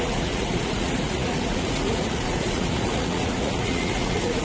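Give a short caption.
A steady, even background din with indistinct voices mixed in.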